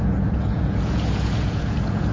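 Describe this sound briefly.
A steady, low engine drone with an even hum, over wind and water noise.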